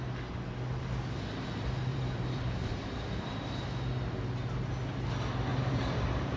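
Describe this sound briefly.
A heavy engine running steadily at a constant low pitch, over a background of street traffic.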